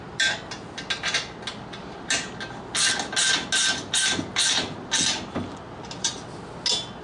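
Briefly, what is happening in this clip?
Steel wrench and bolts on the steel tube of an engine stand being assembled.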